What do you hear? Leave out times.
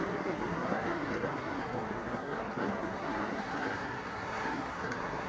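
Steady rushing wind and road noise picked up by a camera mounted on a moving bicycle, riding on a wet path.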